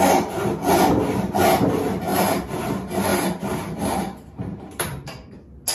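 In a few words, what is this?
handsaw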